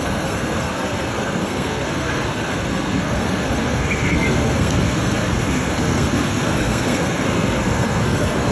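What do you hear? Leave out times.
Ocean surf breaking and washing up the beach.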